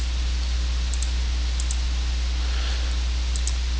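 Four light computer-mouse clicks, each a quick double tick of button press and release, spread across a few seconds, over a steady low electrical hum.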